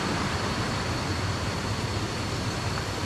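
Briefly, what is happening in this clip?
Waterfall cascades rushing in a steady, even roar of falling water, with a thin steady high-pitched tone above it.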